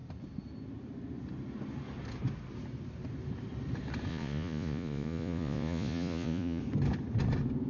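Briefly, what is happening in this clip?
Fiat Egea car heard from inside the cabin, pulling away and accelerating, the engine note rising and dropping back several times as it goes up through the gears, with road and tyre noise growing louder.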